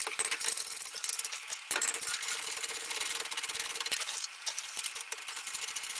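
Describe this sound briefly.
Fast-forwarded, sped-up sound of a ratchet wrench working the brake caliper bracket bolts: rapid clicks and small metal clinks over a hiss, thin and with almost no low end.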